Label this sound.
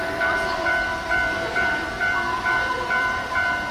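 train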